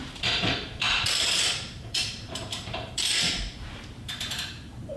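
Hand ratchet with a 15 mm socket on a bolt, clicking in several short, uneven strokes mixed with metal clanks.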